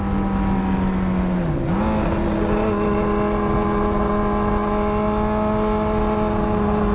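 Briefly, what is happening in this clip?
Motorcycle engine running at road speed.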